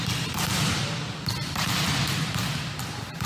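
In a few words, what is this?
volleyball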